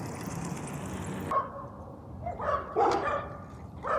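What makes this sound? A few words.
vocal calls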